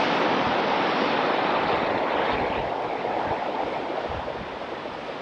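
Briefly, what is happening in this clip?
Steady rushing of a small waterfall pouring over a low concrete weir into a shallow rocky stream.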